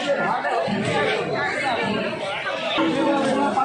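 Background chatter of several voices talking at once, with no single clear speaker.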